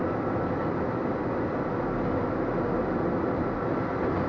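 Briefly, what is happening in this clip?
Kobe Electric Railway 3000-series electric train running, heard from the driver's cab: steady running noise with a level whine from the motors and gearing and an occasional click of the wheels over rail joints.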